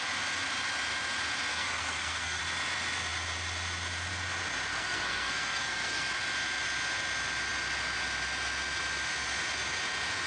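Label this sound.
jet engine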